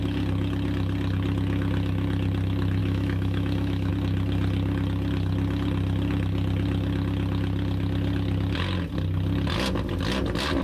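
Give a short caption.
Chevrolet Beretta engine starting and idling with its muffler cut off, the exhaust running straight out of an open, torch-cut pipe.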